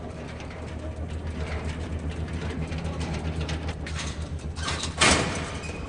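Low mechanical hum from a film soundtrack, steady and pulsing slightly, broken about five seconds in by a sudden loud crash-like burst that dies away quickly.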